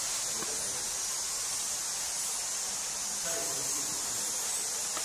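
A steady, even high-pitched hiss, with faint voices about three and a half seconds in.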